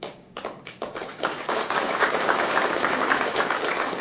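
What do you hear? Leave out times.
Audience applause.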